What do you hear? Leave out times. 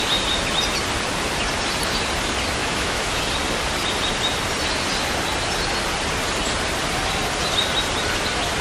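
Steady low outdoor background hiss, with faint bird chirps now and then.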